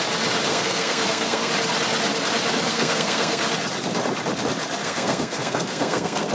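6-inch scale steam traction engine running along a road: quick, even exhaust beats from the chimney over a steady hiss of steam and running gear. A steady tone in the background stops about halfway through.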